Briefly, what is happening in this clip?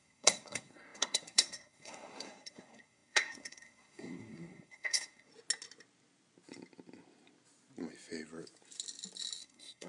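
Glass storage jars being handled, with sharp clinks and knocks of glass and lids.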